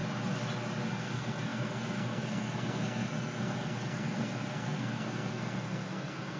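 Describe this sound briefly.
Cooking sounds: a steady low fan-like hum under a hiss of sizzling, with a few short clinks of utensils now and then.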